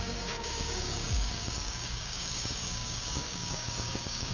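Handheld electric angle grinder grinding paint and dirt off a truck's rear axle housing down to bare metal: a steady hissing grind over a thin, even motor whine, with a brief drop about half a second in.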